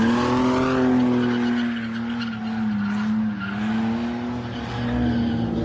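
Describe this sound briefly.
Car doing a burnout: the engine is held at high revs.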